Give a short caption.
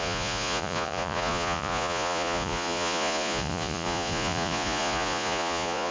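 Sikorsky VH-3D Sea King (Marine One) helicopter running with its main rotor turning, its twin turbine engines giving a steady loud noise with a high whine.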